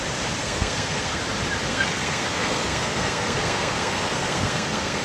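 Steady rushing of ocean surf and wind.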